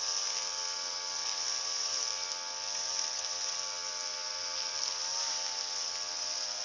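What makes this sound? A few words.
brush cutter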